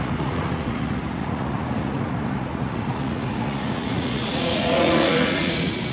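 Electric motor and propeller of a small foamboard radio-controlled plane buzzing in flight, growing louder as the plane passes close overhead near the end.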